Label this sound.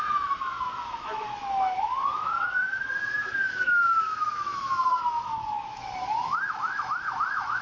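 siren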